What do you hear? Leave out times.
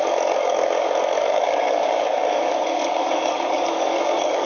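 Sense Hobby ESS-Air sound unit in a model Spitfire Mk XIV playing a simulated aircraft piston engine through its speaker.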